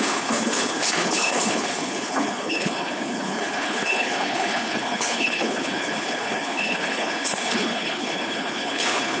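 Automatic thermocouple welding and crimping machine running: a quick series of sharp clacks from its pneumatic clamps and actuators near the start, then single clacks every couple of seconds, over a steady machine hum. Faint short high peeps come at a regular pace.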